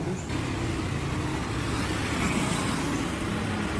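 Steady road traffic noise from a city street, with cars and motorbikes passing.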